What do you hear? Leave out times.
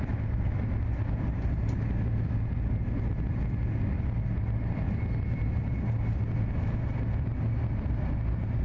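Cabin noise of an AVE high-speed train running at speed: a steady, loud low rumble with no letup, with a few faint ticks.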